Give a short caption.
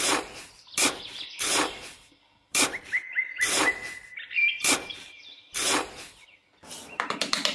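Small metal hand trowel scraping and cutting into damp sand in a series of short, sharp strokes at irregular intervals, with birds chirping throughout.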